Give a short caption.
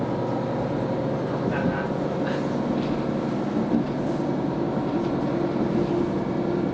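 Diesel railcar pulling away from a station, heard from inside the passenger car: a steady engine drone under power with running noise, growing gradually louder as the train picks up speed.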